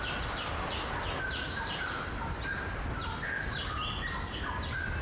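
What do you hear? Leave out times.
Birdsong ambience: several birds chirping and whistling, with a few loud rising whistles, over a steady hiss.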